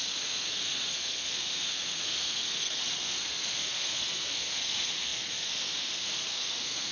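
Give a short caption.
Creek water rushing down small cascades and chutes over smooth rock slabs, a steady rush.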